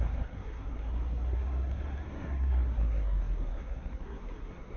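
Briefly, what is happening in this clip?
Road traffic noise with a heavy, uneven low rumble on the microphone.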